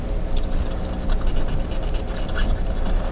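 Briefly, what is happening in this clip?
A small brush scrubbing and scratching over a corroded circuit board to clear away corrosion residue, with scattered light clicks.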